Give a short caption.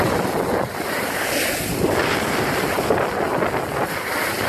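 Wind buffeting a phone's microphone while skiing downhill, mixed with the hiss of skis sliding over the snow.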